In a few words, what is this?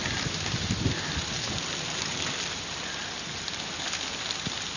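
rain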